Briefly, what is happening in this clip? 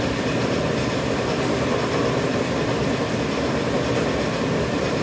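Automatic dental mask making machine running.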